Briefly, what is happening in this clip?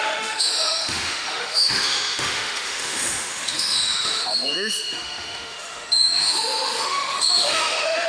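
A basketball bouncing and being dribbled on a wooden court during play, with players' shouts and calls, all echoing in a large sports hall.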